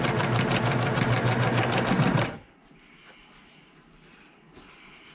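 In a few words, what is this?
sewing machine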